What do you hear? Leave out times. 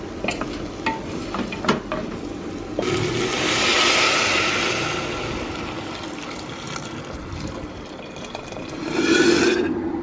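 A metal utensil knocks and clinks against a pot.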